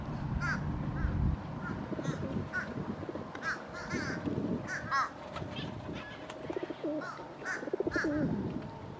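Birds calling: a string of short, repeated high calls and caws, with lower wavering coos in between. A steady low hum stops under one and a half seconds in.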